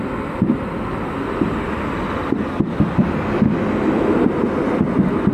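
Aerial firework shells bursting in rapid succession in a finale barrage: many sharp bangs, several a second, over a continuous low rumble of overlapping booms.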